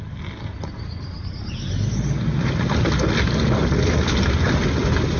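A 2019 Ford Ranger's 2.3-litre EcoBoost engine pulls the truck up a loose-rock hill and grows louder from about two seconds in. Its tires crunch over the stones, with scattered small rock clicks.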